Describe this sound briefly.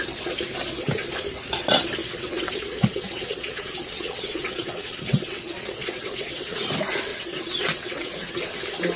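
Scattered sharp knocks and cracks from green banana hands being handled and broken off the bunch stalk and set down on a concrete floor.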